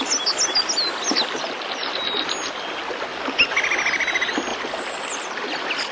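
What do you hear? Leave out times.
Several birds chirping and singing over a steady rush of running water.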